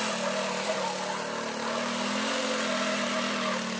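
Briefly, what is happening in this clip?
Small petrol engine of a single-wheel mini weeder running under load while its rotary tines churn through soil.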